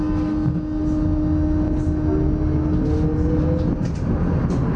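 Electric tram pulling away from a stop: a low rumble of the running gear with a steady electrical hum that cuts off about four seconds in, and the whine of the motors rising briefly just before.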